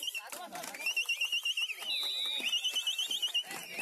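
Pea whistle blown in trilling blasts: three stretches of a fast warble, about nine wobbles a second, with a short steady note between the second and third. Voices shout underneath.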